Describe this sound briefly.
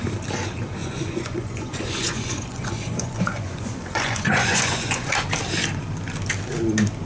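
Eating noises: a person chewing takoyaki, with scattered soft clicks and scrapes of a pick against the plate as he spears the balls.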